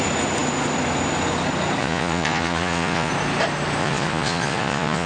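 Steady street traffic noise with a continuous low engine hum from a passing or idling large vehicle.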